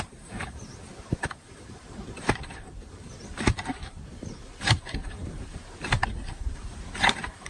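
Long-handled garden tool striking and scraping dry soil among the weeds: short sharp hits roughly once a second, unevenly spaced, with rustling between them.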